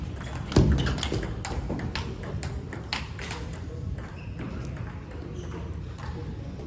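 Table tennis ball clicking off paddles and the table as a rally ends, with a heavy thump about a second in, then scattered ball ticks and bounces from play at neighbouring tables in a large hall.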